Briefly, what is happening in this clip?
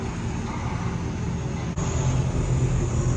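Lifted Ford Super Duty dually pickup's engine running as the truck rolls slowly on big off-road tyres, with a steady low rumble that echoes in a concrete parking garage.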